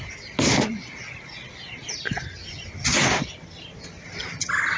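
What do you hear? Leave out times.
Small birds chirping, many quick short chirps.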